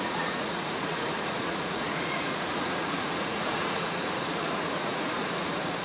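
Steady, loud machinery running noise: an even rushing hiss with no pauses, and faint high ticks about once a second.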